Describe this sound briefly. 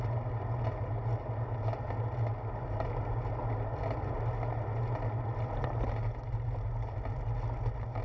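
Steady low wind rumble and road vibration picked up by a handlebar-mounted GoPro Hero 4 on a moving bicycle, with a few sharp knocks from bumps in the road.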